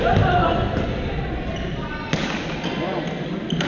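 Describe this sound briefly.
Badminton rallies in a large indoor gym: sharp, irregular cracks of rackets striking shuttlecocks, heard over the echoing chatter and calls of players across the hall.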